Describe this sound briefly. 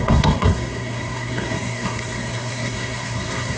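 Diced tomatoes and minced garlic sizzling in hot olive oil in a nonstick skillet while a utensil stirs and scrapes through the pan.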